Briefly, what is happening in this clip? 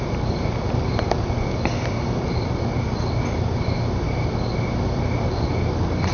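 Crickets chirping in an even, repeating rhythm over a steady low hum.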